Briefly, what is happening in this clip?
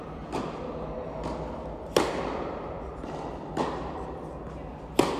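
Tennis ball struck back and forth with rackets in a baseline rally, echoing in an indoor hall.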